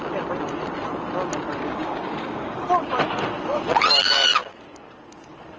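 Steady road and cabin noise inside a moving car, with a person's voice crying out around two and a half seconds in and rising to a high shriek about three and a half seconds in. The noise then drops off sharply.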